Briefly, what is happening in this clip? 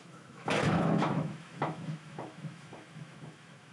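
A door being handled with several clattering knocks.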